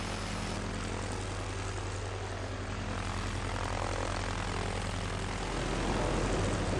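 Pilatus single-engine propeller aircraft running, a steady drone of engine and propeller that grows louder and rougher about five and a half seconds in.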